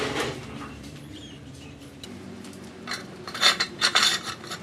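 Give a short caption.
Metal rattling and clinking.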